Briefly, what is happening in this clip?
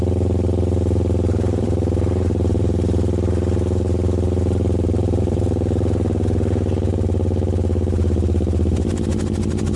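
Motorcycle engine running at a steady pitch.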